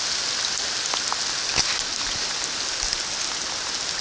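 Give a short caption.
Rain falling on wet rainforest foliage and water, a soft steady hiss with a few scattered sharp taps and drips.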